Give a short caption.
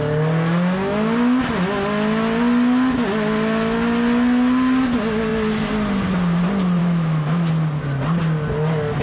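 Mitsubishi Lancer Evolution X race car's turbocharged 4B11 four-cylinder engine at racing pace, heard onboard. The revs climb hard several times, with sudden drops in pitch at gear changes, and fall away between the pulls.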